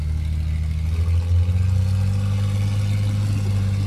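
Engine of a Jeep Cherokee XJ-based rock buggy running steadily under load as it climbs a rock ledge, its revs creeping slowly up from about one and a half seconds in.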